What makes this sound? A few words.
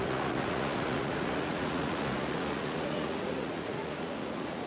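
surf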